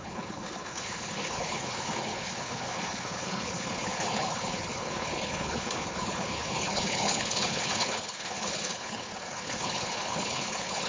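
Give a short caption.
Scroll saw running, its fine blade cutting through 6 mm aluminium tube.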